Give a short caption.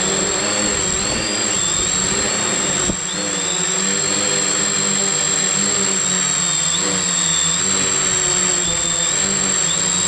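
Multirotor drone's brushless motors and propellers whining, heard from a camera on the frame. The pitch wavers up and down as the throttle changes, over a constant high-pitched tone.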